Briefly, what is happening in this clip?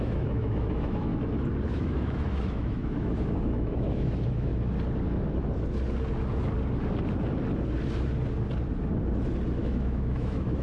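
Jet ski engine running steadily at speed over open water, with wind buffeting the microphone and the splash of waves.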